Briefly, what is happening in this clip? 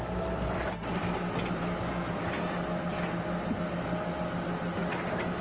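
John Deere 160C LC hydraulic excavator's diesel engine running steadily, with scattered knocks and scrapes from its bucket breaking up asphalt paving.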